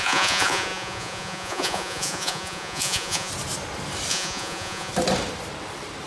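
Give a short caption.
Scattered clicks and knocks of a power plug and cables being handled against a bench-top function generator, in small clusters, over a low steady hum.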